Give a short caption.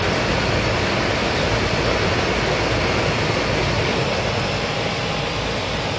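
Armstrong Air central air-conditioner outdoor condenser unit running: a steady whoosh of air through the condenser fan with a constant low hum underneath.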